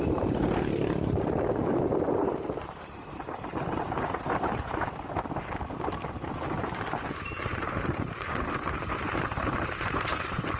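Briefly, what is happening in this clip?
Wind rushing over the microphone and a Yamaha scooter running along a road.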